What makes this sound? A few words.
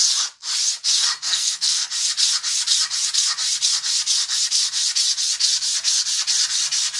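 sanding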